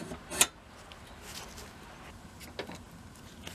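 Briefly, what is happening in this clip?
ARES hand pop rivet gun setting pop rivets through flat steel bars.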